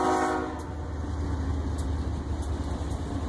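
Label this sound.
train horn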